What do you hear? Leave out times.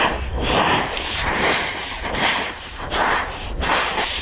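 Vocal imitation of a train in motion: rhythmic breathy chuffs, voiceless 'cha-fa' syllables blown through cupped hands, alternating two higher and two lower puffs.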